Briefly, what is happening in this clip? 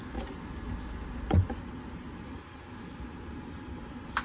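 Kitchenware handling.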